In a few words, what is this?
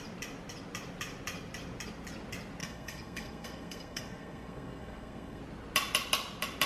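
fork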